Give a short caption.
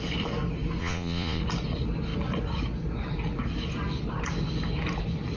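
A man biting into a cheeseburger and chewing it, heard as faint, irregular wet clicks over a steady low hum.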